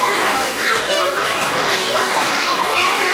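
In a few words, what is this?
children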